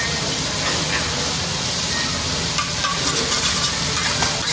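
Food sizzling steadily on a teppanyaki griddle as it is cooked.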